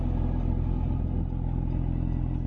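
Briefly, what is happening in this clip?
Mercedes-AMG C 43's twin-turbo V6 idling steadily through its performance exhaust.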